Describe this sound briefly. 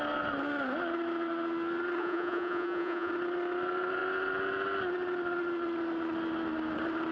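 Yamaha R6 sport bike's inline-four engine running hard on track, heard from a camera mounted on the bike.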